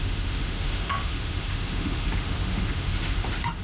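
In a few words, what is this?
spatula on griddle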